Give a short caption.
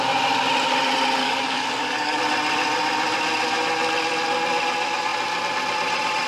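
Electric motor and friction drive of a 1918 Jas. Clark friction-drive drill press running steadily with a many-toned mechanical whine.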